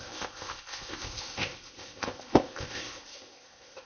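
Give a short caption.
Cardboard shipping box being handled and turned over.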